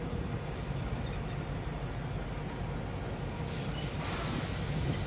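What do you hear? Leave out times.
Class 35-800 (ex-Queensland 2170 class) EMD diesel locomotives running as they approach and pass, their engine sound growing louder as the lead unit comes close.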